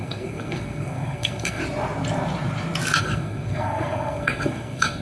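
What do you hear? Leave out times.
Metal knife and fork cutting a fried cream dory fillet on a plate: faint scraping with about five sharp clinks of cutlery against the plate.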